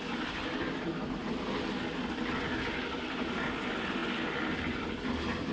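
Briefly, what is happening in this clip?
A machine running steadily with a rattling clatter, under the scrape of an aluminium straightedge being drawn through wet concrete to level a slab.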